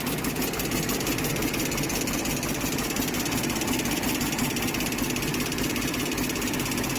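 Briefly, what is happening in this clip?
Excavator diesel engine running steadily and loudly close to the engine bay, driving its hydraulic piston pumps, which the operator reported rattling.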